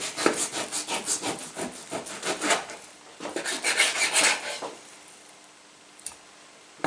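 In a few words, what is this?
knife cutting meat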